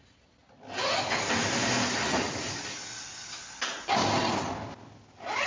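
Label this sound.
electric drill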